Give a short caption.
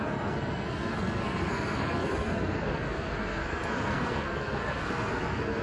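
Dense multi-lane highway traffic passing below: a steady rush of tyres and engines from cars and tractor-trailers.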